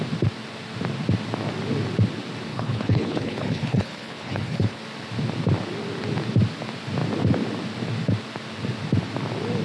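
Heartbeat thumping slowly and evenly, a little more than one beat a second (about 70 a minute), over a faint wavering hum.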